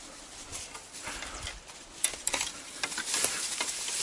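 Long grass and scrub rustling as someone pushes through it on foot, with two sharp clicks a little over two seconds in and louder rustling over the last second or so.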